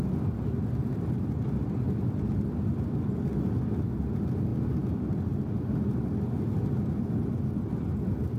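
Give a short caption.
Airliner cabin noise: a steady low rumble of the jet's engines and rolling wheels as the plane moves along the ground.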